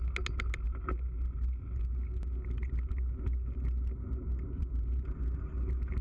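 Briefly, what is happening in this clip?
Mountain bike ridden fast over a dirt forest trail: a steady low rumble of wind buffeting and tyre noise.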